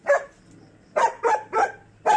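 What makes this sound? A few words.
dog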